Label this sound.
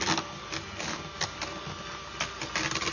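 hand mixer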